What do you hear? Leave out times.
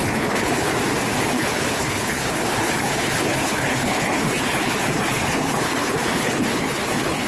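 Sea surf washing around shoreline rocks.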